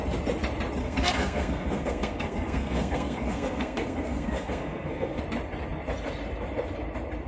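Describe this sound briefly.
Airport rail link electric train running past on the tracks with a steady rumble and rail clatter, while a train horn gives short toots.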